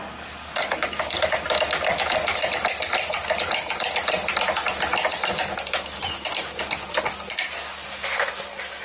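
Sieg SX2P mini-mill milling a metal workpiece with an end mill: a rapid, uneven clatter of ticks starts about half a second in and dies away near the end, over the faint steady hum of the mill's motor.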